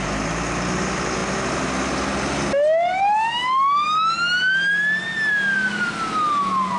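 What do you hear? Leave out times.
MAN fire engine's diesel engine revving as it pulls away on a turnout.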